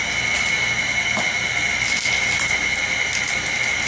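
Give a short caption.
Foil trading-card booster pack crinkling in the hands and being torn open.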